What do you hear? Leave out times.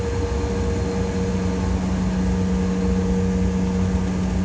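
Cabin noise of a regional jet taxiing on the ground, heard inside the cabin.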